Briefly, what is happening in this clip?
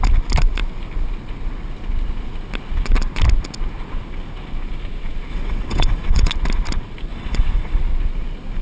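Hardtail mountain bike clattering down a rocky dirt trail: irregular sharp knocks and rattles as the bike jolts over rocks, over a steady low rumble.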